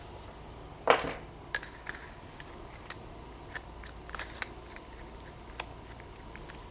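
Scattered light clicks and knocks of tools being handled in a workshop, with one louder clatter about a second in and a sharp click just after it.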